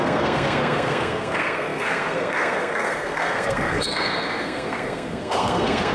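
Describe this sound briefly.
Heavy balls rolling down classic ninepin bowling lanes in a large hall, giving a steady rumble with thuds. Voices murmur in the background.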